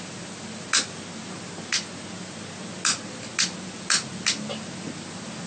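A wall light switch flicked off and on repeatedly, making about eight sharp clicks at uneven spacing over four and a half seconds.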